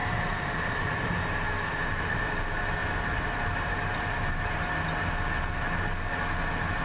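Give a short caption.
Twin turbofan engines of a Beechcraft Premier 1A heard from the cockpit: a steady jet whine over a low airframe rumble.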